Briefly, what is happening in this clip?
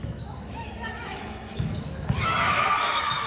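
Volleyball rally in a reverberant gym: the ball struck several times between scattered calls from players.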